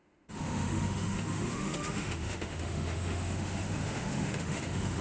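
A motor vehicle's engine running steadily with a strong low hum and road noise, heard from inside the vehicle; it starts abruptly about half a second in.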